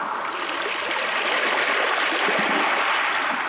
Cape Kujskij-sea pebbles, White Sea, Russia - Cape Kujskij-sea pebbles
Cape Kujskij-sea pebbles.
Мыс Куйский, шум моря, мелкая галька.